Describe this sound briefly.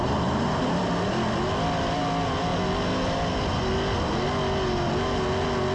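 360 sprint car's V8 engine at racing speed, recorded from a camera in the car's cockpit. The engine runs loud and steady.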